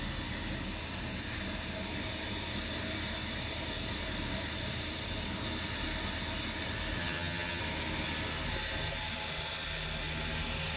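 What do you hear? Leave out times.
Hurco five-axis CNC milling machine running a chamfering pass in an Inconel block: steady spindle whine and machine hum while the trunnion table tilts and rotates the part.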